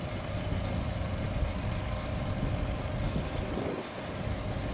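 Classic American car engines running at low speed as a line of customised cars pulls slowly away, a low, steady rumble.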